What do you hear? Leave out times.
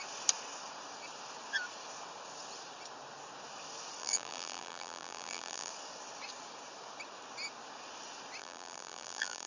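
Small birds at a seed feeder giving many short, high chirps and clicks in an irregular scatter.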